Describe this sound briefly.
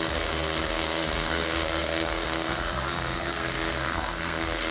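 Tool n Tool GTC-HD18V 18 V cordless hammer drill running non-stop in low gear, boring into a concrete paving block. The motor is under heavy load and running hot enough to give off a slight burning smell.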